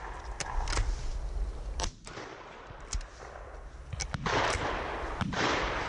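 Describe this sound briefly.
Shotguns firing on a driven pheasant shoot: about ten sharp reports at uneven intervals from several guns, some close and some farther down the line.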